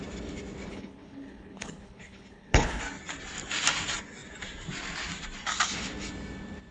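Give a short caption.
Hands handling a guitar neck over tissue paper and cardboard: rubbing and rustling.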